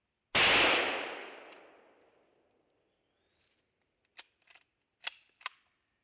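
.30-06 scoped deer rifle firing a single shot about half a second in, the report dying away over about two seconds. Near the end come a few short, sharp metallic clicks as the rifle's action is worked.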